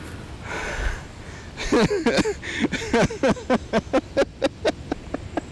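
A man panting hard with voiced, breathless gasps, quick short bursts about three or four a second, starting about one and a half seconds in. Before that there is only a faint low rumble of wind on the microphone.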